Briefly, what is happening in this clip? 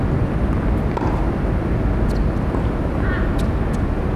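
Tennis rallies on an outdoor hard court.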